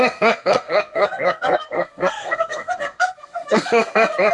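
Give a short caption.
Two people laughing hard and without pause in rapid 'ha-ha-ha' pulses: deliberate, sustained laughter-yoga laughter.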